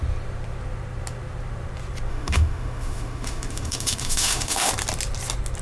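Baseball card pack wrappers crinkling and tearing as packs are opened, with scattered light clicks of cards being handled and a denser burst of crinkling about four and a half seconds in.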